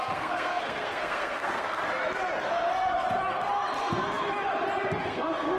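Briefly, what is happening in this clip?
Spectators and players calling out and shouting over a live basketball game in a large gym, with a basketball bouncing on the hardwood court at times.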